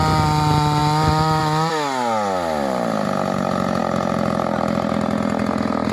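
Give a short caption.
STIHL 038 two-stroke chainsaw ripping a log lengthwise into boards, running hard under load with a wavering, pulsing engine note.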